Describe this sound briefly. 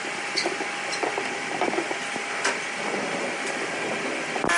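Light clicks and scrapes of glue being spread with a wooden stick and glued wooden segment rings being set in place and handled.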